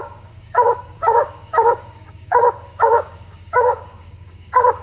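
Coonhound barking treed at the foot of a tree, about nine loud barks at a little under two a second with a short pause near the end. This is the tree bark that tells the hunters the hound has run its quarry up a tree.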